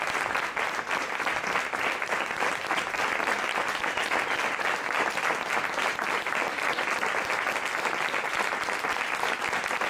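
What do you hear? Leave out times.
Audience applauding steadily and heavily.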